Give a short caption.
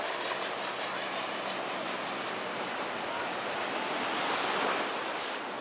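Surf breaking and washing through the shallows in a steady rush.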